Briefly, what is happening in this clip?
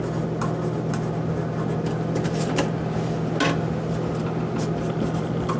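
Herb cuttings being trimmed and handled: a few scattered sharp snips and small clicks with light rustling and scratching, over a faint steady hum.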